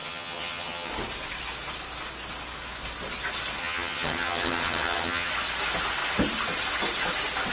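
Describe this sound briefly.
Okra, sausage and peppers sizzling steadily in hot oil in a pot while being stirred with a wooden spoon.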